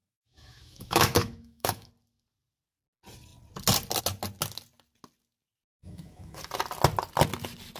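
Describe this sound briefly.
A car tyre rolling over and crushing a series of objects one after another: aluminium drink cans, a plastic part and leafy vegetables crunching, cracking and snapping.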